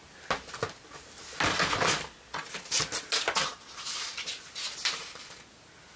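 Clatter of household items being handled and set down: a run of sharp clicks and knocks, loudest a couple of seconds in, with a light rustle of packaging around four seconds in.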